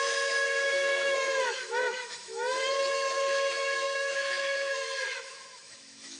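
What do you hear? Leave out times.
Chime steam whistle of Iowa Interstate QJ 2-10-2 No. 6988, sounded in long blasts with one short blast between the last two.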